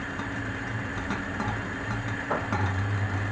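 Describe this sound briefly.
Water heating in a glass teapot: a steady low hum and hiss with scattered small ticks as bubbles start to form.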